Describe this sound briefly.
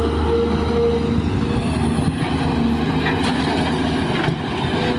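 Kobelco SK200 hydraulic excavator's diesel engine running steadily under load as the machine digs soil.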